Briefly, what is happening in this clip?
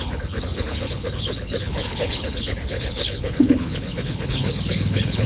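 Chickens clucking, over a steady low rumble.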